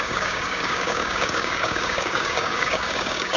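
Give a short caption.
Electric hand mixer running steadily at the third of its five speeds, its beaters churning through eggs and softened butter in a bowl.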